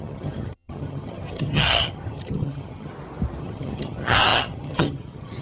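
Two frightened kittens hissing defensively in short bursts, about four times, with a few low knocks between. The sound cuts out completely for a moment about half a second in.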